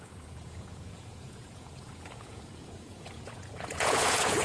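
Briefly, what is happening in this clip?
Koi splashing at the pond surface as they feed on floating pellets, in irregular bursts of splashing and sloshing.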